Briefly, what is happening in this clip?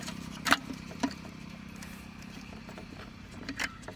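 Small metal-and-plastic clicks and rattles as a motorcycle headlamp bulb's locking ring is twisted back into place in the reflector housing.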